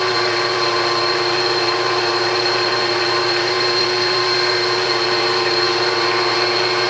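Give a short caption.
Belt-driven horizontal cutting frame on an MDF rose engine lathe, its small drive motor and spinning cutter switched on and running at a steady, unchanging pitch with a high whine.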